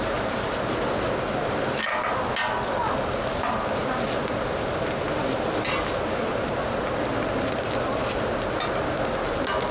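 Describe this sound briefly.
Burger patties sizzling steadily on a flat-top griddle, with a few short sharp clicks and knocks scattered through.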